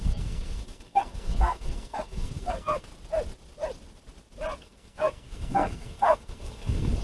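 Hunting hounds giving tongue in the reeds: a steady run of short yelping barks, about two a second, each falling in pitch, the cry of hounds working game on a scent. Strong wind rumbles on the microphone underneath.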